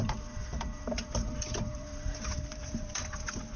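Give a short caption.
Irregular clicks and knocks of fishing gear being handled aboard a small fibreglass dory, over a steady low rumble.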